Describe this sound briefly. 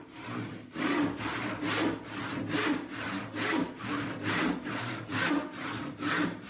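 Hand rip saw ripping a softwood board lengthwise, cutting out a leg blank.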